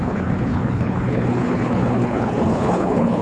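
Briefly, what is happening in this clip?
A passing vehicle.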